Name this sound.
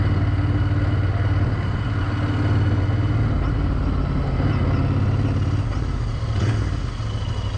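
motorcycle engine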